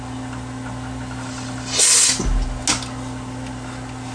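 Aerosol can of contact cleaner giving one short spray of hiss, about a third of a second long, about two seconds in, followed by a sharp click a little before the three-second mark. The cleaner is being sprayed into the monitor's oxidised input selector switch, suspected of causing the picture instability.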